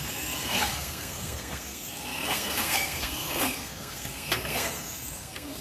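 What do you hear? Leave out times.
Electric motors of 1/24-scale wing slot cars whining at high pitch, rising and falling again and again as the cars lap the track, with a few sharp clicks among them.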